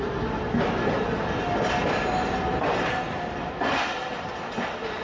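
Pakistan Railways Millat Express passenger coaches rolling slowly past along the platform, their wheels clacking over rail joints about once a second, over a steady rumble and a faint steady wheel squeal.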